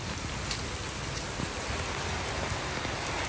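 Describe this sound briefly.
Steady rain falling, with scattered sharp drop hits, growing gradually louder.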